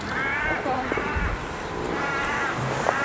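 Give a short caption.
Crows cawing at a distance.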